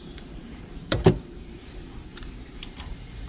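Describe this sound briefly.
Light metallic clicks and ticks of hex keys being handled and a hex key working a throttle-body coupling clamp.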